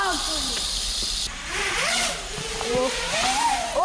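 Small FPV racing quadcopter's motors spinning up and flying off, their whine rising and falling in pitch with the throttle. A steady high hiss cuts off suddenly about one and a half seconds in, and a rushing swell comes about two seconds in.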